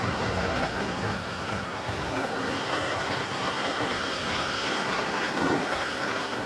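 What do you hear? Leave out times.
Dirt bike engine running under way as the bike is ridden along a rough, muddy trail, with a steady rush of noise throughout.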